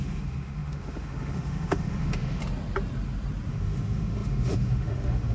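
Car driving in slow, congested traffic: a low, steady rumble of engine and road noise.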